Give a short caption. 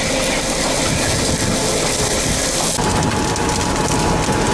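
Thunderstorm wind and rain.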